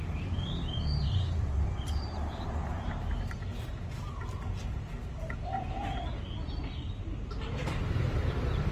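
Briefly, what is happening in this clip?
Small birds chirping in short, scattered calls over a steady low background rumble.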